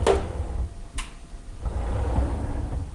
Sound effects > Objects / House appliances
Rolling Drawer 03
drawer, dresser